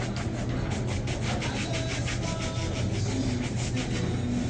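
Shoe shine brush rubbing back and forth over a shoe in quick, even strokes, about five or six a second. A single sharp knock comes near the end.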